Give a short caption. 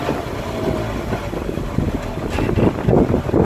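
A Jeep's engine running at low speed as the vehicle idles and creeps up to the frame on asphalt.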